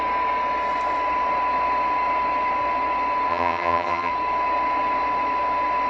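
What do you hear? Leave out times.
Tram D-80 CB radio's speaker playing a steady test tone from a signal generator, with receiver hiss around it: the weak modulated signal used to read SINAD while the receive section is aligned for best sensitivity.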